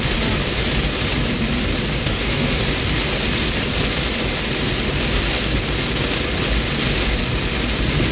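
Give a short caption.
Heavy rain beating steadily on a car's roof and windshield, heard from inside the moving car, over a low rumble of road and engine noise.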